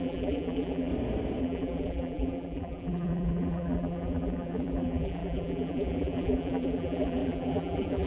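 Steady rush of airflow over a sailplane's canopy in flight, with a low steady hum coming in about two and a half seconds in and again near the end.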